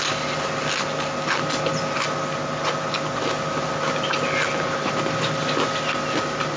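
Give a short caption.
Close-up eating sounds: steady chewing with scattered crisp bites and crunches of raw vegetables and spicy seafood papaya salad.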